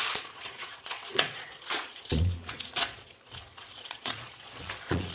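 Plastic courier mailer bag being torn open and crinkled by hand. A loud rip comes right at the start, then irregular crackling rustles.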